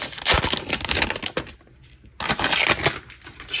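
Foil wrapper of a basketball card pack crinkling and tearing as it is ripped open by hand, in two bursts with a short pause between.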